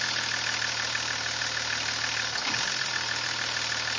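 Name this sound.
diesel engine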